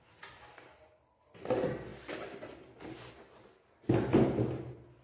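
Cardboard shoeboxes being handled and set down on a table: a few sudden thumps with scraping and rustling between them, the sharpest in the second half.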